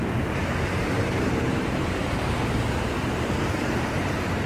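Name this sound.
traffic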